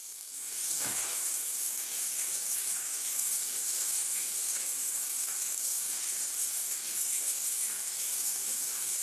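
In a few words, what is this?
shower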